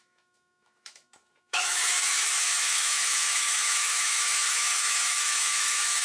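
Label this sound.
table saw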